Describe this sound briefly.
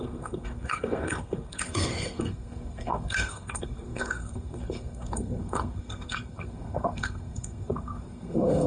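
Close-up chewing and mouth smacks of a person eating spicy pork ribs and rice by hand, with small clicks and a few louder smacks.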